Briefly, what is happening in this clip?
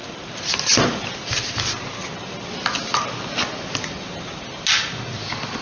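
A small servo and its plastic IDS mounting frame being handled by hand.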